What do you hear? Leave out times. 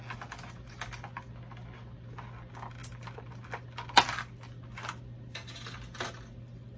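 Small plastic doll accessories and their packaging being handled: irregular clicks, taps and crinkles.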